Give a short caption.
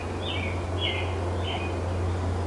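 Wild turkeys calling from a flock.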